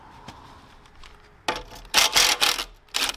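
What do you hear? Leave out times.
Metal clinks and clatter of steel bolts and parts being handled while the bottom rollers are unbolted from a mini excavator's track frame.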